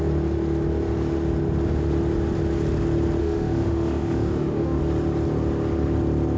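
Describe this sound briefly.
Boat's outboard motor running steadily at an even pitch, heard from aboard, over a hiss of water and wind.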